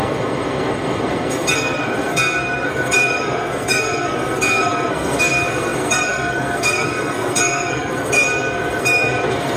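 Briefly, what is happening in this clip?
Diesel locomotives passing slowly with their engines running.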